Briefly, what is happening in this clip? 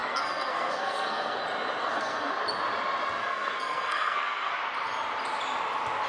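Handball game sounds in a large sports hall: the ball bouncing on the court among players' shouts and voices, with short high squeaks now and then.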